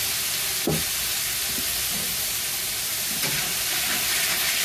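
Chopped seasoned chicken breast sizzling in olive oil on a hot flat-top griddle, a steady hiss. Two short taps of a spatula on the griddle, about a second in and about three and a half seconds in, and the sizzle grows a little louder near the end as the meat is stirred.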